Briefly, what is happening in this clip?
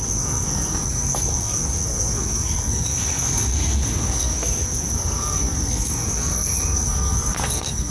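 A steady night chorus of crickets, an unbroken high-pitched trill, over a low background rumble.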